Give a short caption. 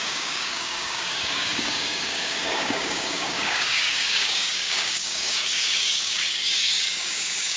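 Compressed air hissing steadily out of the burst coiled air-gun hose on a Scania truck's air system.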